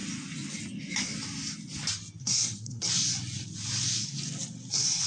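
Hand kneading crumbly flour-and-ghee dough in a steel plate: repeated soft rustling and squishing as the dough is pressed and pushed around, with a few sharper scrapes.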